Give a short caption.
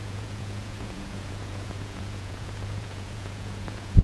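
Steady hiss and low mains hum of a silent film's audio transfer, with no recorded sound of its own.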